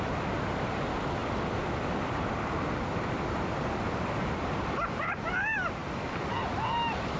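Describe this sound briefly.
Steady rush of a waterfall's falling water.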